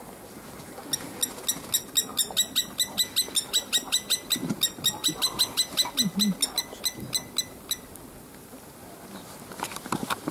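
An animal calling in a rapid series of sharp clicks, about five a second, for several seconds, with a couple of short low grunts partway through.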